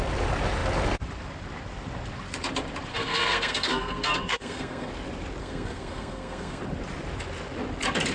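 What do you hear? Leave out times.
Outboard motor running steadily as the boat moves, with water rushing past the hull and wind gusting on the microphone several times.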